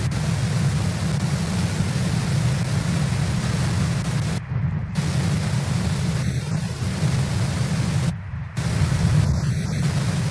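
Steady hiss over a low rumble from an outdoor bald eagle nest camera's microphone, cutting out briefly twice, a little before halfway and again about three-quarters through.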